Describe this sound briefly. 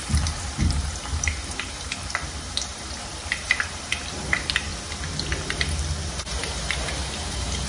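Spinach-and-gram-flour kofta balls deep-frying in hot oil in a kadhai.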